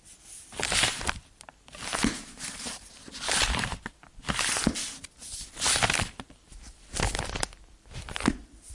Opening and closing a large bible a bunch of times